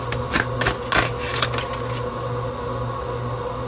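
Tarot cards being handled as the next card is drawn: a few light clicks and taps in the first second and a half, the loudest about a second in. A faint steady hum follows.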